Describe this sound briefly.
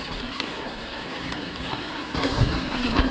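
Orbea Oiz mountain bike riding over a waterlogged, muddy trail: steady wet tyre noise with scattered sharp knocks and rattles from the bike.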